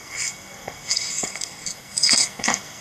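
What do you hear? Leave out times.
Plastic Lego pieces clicking and rubbing as the robot's movable parts are worked by hand: scattered light clicks and scrapes.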